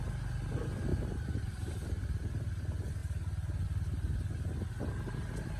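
Loaded sugarcane truck's diesel engine running as it drives along a rutted dirt farm track: a steady, loud low rumble.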